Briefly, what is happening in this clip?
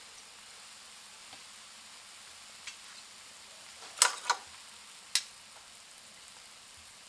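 Tom yum soup boiling in an aluminium pot on a stove.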